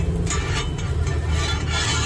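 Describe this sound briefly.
Street-stall cooking: utensils clicking and scraping on a griddle with some sizzling, over a steady low rumble of traffic.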